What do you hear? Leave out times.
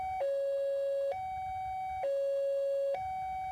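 Railway level-crossing warning alarm sounding while the barrier is down.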